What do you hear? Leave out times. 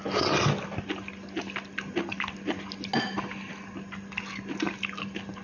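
Wooden chopsticks clicking and scraping against a ceramic bowl of noodles as someone eats, with many small sharp clicks. A few louder, noisier bursts stand out.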